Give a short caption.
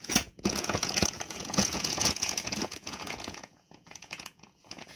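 Plastic bags of kit parts crinkling and rustling as they are handled and lifted out of a cardboard box, in irregular bursts separated by short quiet gaps.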